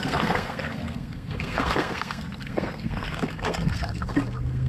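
Hooked speckled trout thrashing and splashing at the water's surface as it is being landed by hand, with irregular splashes over choppy water.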